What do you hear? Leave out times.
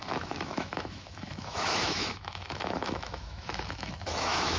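Hands crushing and crumbling a pressed-powder chalk reform into loose powder.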